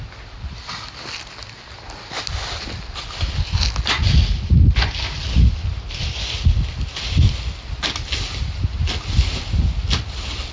Soundscapes > Nature
Raking katalpa leaves 11/16/2023
Raking katalpa leaves
raking, nature, leaves